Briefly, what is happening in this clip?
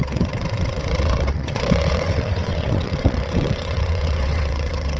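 Farmall Super MTA tractor's four-cylinder engine running steadily as the tractor drives slowly past, with a few short sharp thumps now and then.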